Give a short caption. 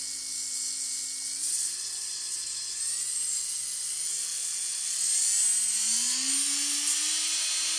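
Kupa Upower 200 electric nail drill running free with a sanding band bit. Its motor whine rises in steps as the speed is turned up.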